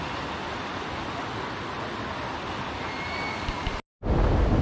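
Shallow river rapids rushing steadily over rocks. About four seconds in, the sound cuts out for an instant and is replaced by louder wind buffeting the microphone.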